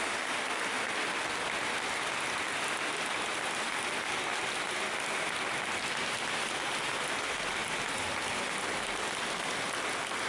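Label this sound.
applause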